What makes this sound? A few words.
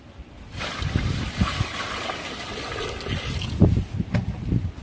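pouring water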